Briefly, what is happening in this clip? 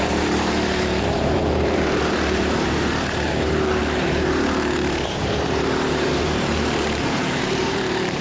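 Racing kart engine at full throttle.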